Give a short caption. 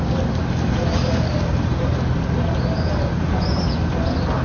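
Chickens clucking softly, with short high chirps scattered through and a faint steady low hum underneath.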